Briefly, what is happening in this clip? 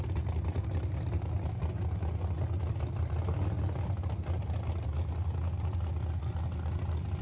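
A gasser drag car's engine.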